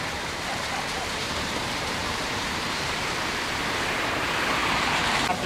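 Steady rushing noise of a car driving along water-covered streets, tyres running through standing water. It swells about four seconds in and drops off suddenly shortly before the end.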